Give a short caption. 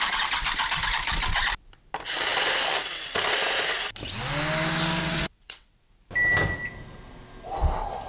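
A quick run of abruptly cut sounds from small electric toys driven from a bench power supply at raised voltage: toy motors buzzing and whining.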